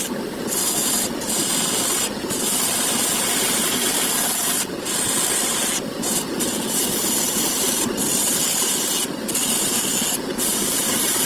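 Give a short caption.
A wooden vase blank spinning on a woodturning lathe, worked with a hand tool: a continuous scraping hiss of tool against wood.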